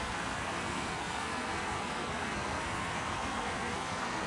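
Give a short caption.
SEPTA Silverliner IV electric multiple-unit train rolling past close by, a steady wash of wheel-on-rail and running noise.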